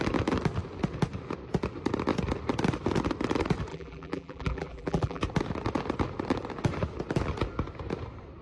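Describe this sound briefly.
Fireworks display in a dense barrage: aerial shells bursting one after another in rapid, overlapping bangs with no pause.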